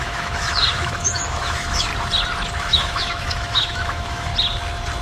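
A large flock of birds at feeders and on the ground, chattering, with short high calls that fall in pitch repeated every half second to a second, over a steady faint hum and a low rumble.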